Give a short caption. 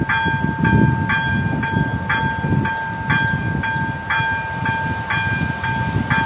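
Czech level-crossing warning bell ringing: a steady two-tone ring with evenly repeated strikes while the crossing's red lights flash for an approaching train.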